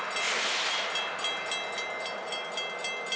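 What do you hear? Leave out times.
Railroad grade-crossing bell ringing in steady repeated strikes beside a standing double-stack freight train.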